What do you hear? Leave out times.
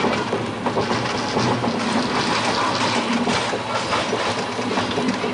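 Vekoma/Caripro monorail car rolling steadily along its raised track, wheels rattling and clicking continuously over a faint steady hum.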